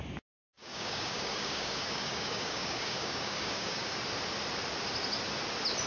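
Steady rush of a waterfall and river, starting after a brief cut to silence less than a second in. A few short high chirps come in near the end.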